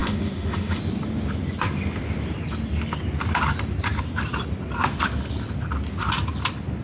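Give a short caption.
Hard plastic clicks and knocks of a three-phase magnetic contactor being reassembled by hand, its housing and contact block pressed and fitted back together. The clicks are scattered.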